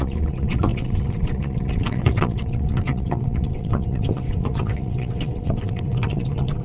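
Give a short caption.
Small boat under way at trolling speed: a motor running steadily while water splashes and slaps against the hull.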